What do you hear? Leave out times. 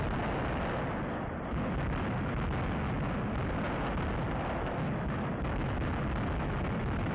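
A barrage of daytime firecrackers and aerial bangers going off in rapid succession, so dense that the bangs merge into one loud, unbroken rumble.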